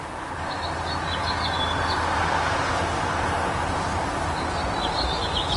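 Steady background noise with faint, high bird chirps, a short run about half a second in and another near the end.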